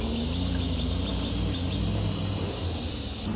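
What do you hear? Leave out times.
Background chorus of insects calling.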